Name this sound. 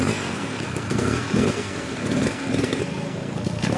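motorcycle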